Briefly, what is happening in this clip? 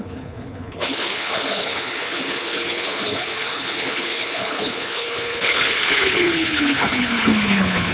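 Festool Domino joiner with a dust-extraction hose running and plunging to cut mortises in a plywood drawer box.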